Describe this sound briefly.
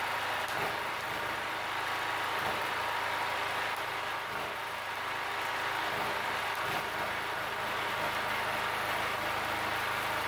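Multipro GG 3900 portable generator engine running steadily under the load of an inverter stick welder, with the crackle and sizzle of the welding arc over it.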